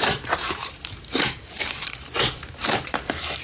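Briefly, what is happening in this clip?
Slime squished, pressed and poked by hand, with many sharp sticky pops and crackles.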